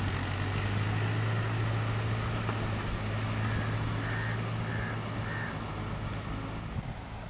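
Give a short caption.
Mahindra Yuvo 575 DI tractor's diesel engine running as the tractor pulls through mud, its note rising and falling with load.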